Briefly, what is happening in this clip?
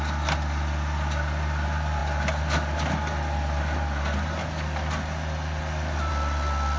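Bobcat 853 skid steer's diesel engine running steadily under load as it drags a rock rake bucket through stony soil, with occasional knocks.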